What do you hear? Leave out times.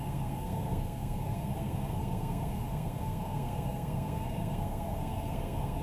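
Steady cockpit noise of a TBM850 single-engine turboprop on final approach: engine, propeller and airflow running at an even level.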